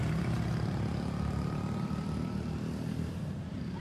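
Honda Freed's 1.5-litre four-cylinder petrol engine idling, a steady low hum.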